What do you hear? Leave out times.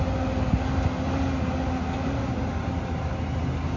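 Hyundai HX300L tracked excavator's Cummins diesel engine running steadily under hydraulic load as the upper structure slews round, a steady higher whine over the low engine note.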